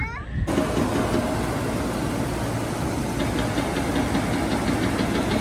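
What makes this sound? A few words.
vehicle engine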